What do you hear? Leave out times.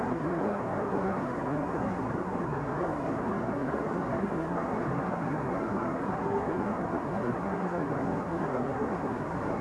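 Steady rushing cabin noise of an Airbus A340-300 in cruise flight, heard from inside the passenger cabin: airflow and engine noise holding an even level.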